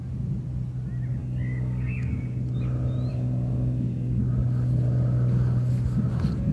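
A vehicle engine running steadily, a low even hum. Birds chirp a few times in the first half, and a brief low thump comes near the end.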